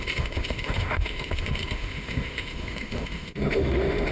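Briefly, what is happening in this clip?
A scuba diver's regulator exhaling.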